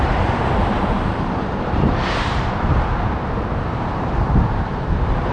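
Wind rumbling on the microphone over the low running of semi-truck engines, with a short hiss that swells and fades about two and a half seconds in.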